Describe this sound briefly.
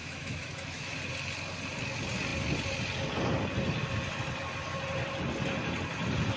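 Motor vehicle engine running steadily with road noise.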